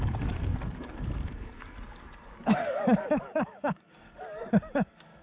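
Wind and rolling noise from a mountain bike going down a trail, with small sharp clicks, fading out over the first half. Then a person's voice in two quick runs of short syllables, each falling in pitch, about four a second.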